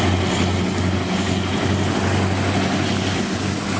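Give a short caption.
Kometa hydrofoil's twin diesel engines running hard with a deep, steady drone, over the rush of water and spray, as the vessel rises onto its foils at take-off.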